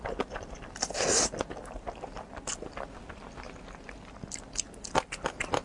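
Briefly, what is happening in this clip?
Close-miked eating of thick noodles in black bean sauce.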